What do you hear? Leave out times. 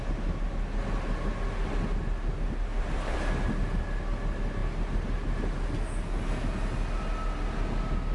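Wind buffeting the microphone over the steady rumble of heavy surf, with a louder wave breaking and hissing several times.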